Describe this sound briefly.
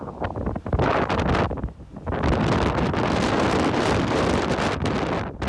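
Strong gusty squall wind from a hurricane's outer band buffeting the microphone, with surf breaking underneath. The gusts let up in a few brief lulls.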